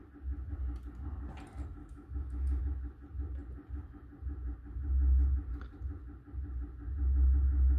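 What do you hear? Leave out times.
Low, uneven rumble with a faint steady hum under it and a few light clicks of small tools and wire being handled while a wire is soldered to a connector pin.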